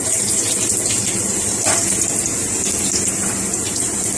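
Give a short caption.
Hot oil sizzling in a non-stick frying pan as sliced onions fry to a golden brown, a steady sizzle with scattered small crackles and pops.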